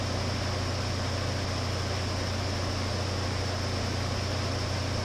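Steady low hum under a constant even hiss, with no distinct sound events.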